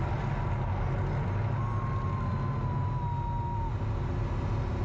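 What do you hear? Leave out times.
Loud, steady low rumble.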